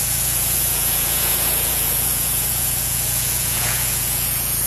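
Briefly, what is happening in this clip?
DeWalt 4000 PSI gas pressure washer running. Its high-pressure water jet hisses steadily as it hits the concrete, over the even hum of its Honda GX270 engine.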